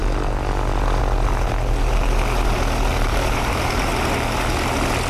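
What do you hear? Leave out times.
Mooney's single piston engine and propeller running at low taxi power, heard from inside the cockpit as a steady drone.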